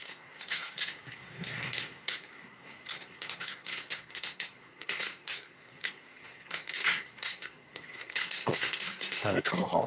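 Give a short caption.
Clay poker chips clicking together in irregular clusters as players handle and stack them.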